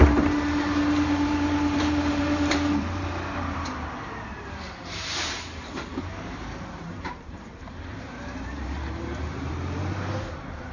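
Pak-Mor rear-loader garbage truck: a couple of metal clanks at the start, then the engine running with a steady hydraulic whine that stops about two and a half seconds in. A short air-brake hiss comes about five and a half seconds in, and the engine runs on as the truck moves off.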